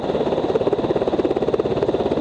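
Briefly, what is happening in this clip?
Coast Guard MH-60T Jayhawk helicopter running close by: the steady, loud noise of its twin turboshaft engines and rotor.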